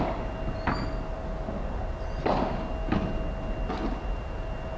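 Padel rally: the ball struck with solid padel rackets and bouncing, five sharp pops at uneven intervals over a few seconds.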